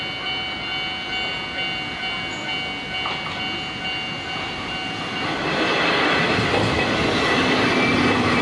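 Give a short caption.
A Hanshin red-bodied express train passes close by with loud wheel and track noise. This cuts to a Japanese level-crossing warning bell ringing in a steady, even repeating pattern.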